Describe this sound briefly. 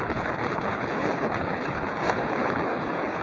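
Wind buffeting the microphone: a steady rushing noise with no distinct events.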